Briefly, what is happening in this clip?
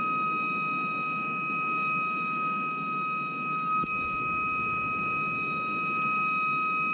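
Steady low rushing of river water flowing below a hydroelectric dam, with a constant thin high-pitched whine throughout.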